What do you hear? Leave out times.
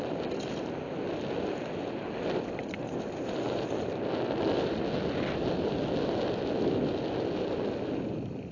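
Wind buffeting the microphone of a camera riding fast down a dirt and gravel trail, with tyre and trail noise underneath and a few small clicks.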